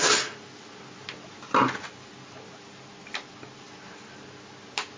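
Small plastic model parts and a hobby knife handled at close range: a few sharp clicks and light ticks, two of them louder, about two seconds in and near the end. A short rush of noise comes just after the start.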